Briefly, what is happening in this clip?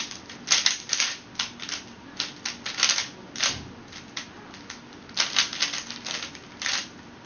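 A 3x3 speed cube being turned fast in the hands: flurries of rapid plastic clicking and clattering, coming in bursts with short pauses between.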